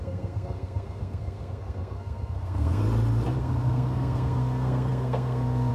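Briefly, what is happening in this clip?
Engines of a concrete mixer truck and a concrete pump running while concrete pours down the truck's chute into the pump hopper.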